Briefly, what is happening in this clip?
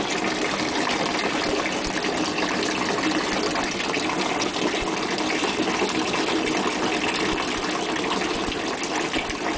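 Steady rush of water spraying from the perforated PVC spray heads inside the net pots of a pump-fed aeroponic grow system, splashing down through the pots.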